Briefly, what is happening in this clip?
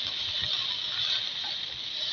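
A spatula stirring and scraping sliced tomatoes, garlic and shallots around a frying pan: small scrapes and clicks over a steady sizzle of frying.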